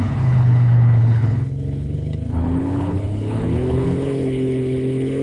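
Turbocharged 3.8-litre V6 car engine under hard throttle. It is loud and low at first, then accelerating with its pitch climbing from about two seconds in and holding high.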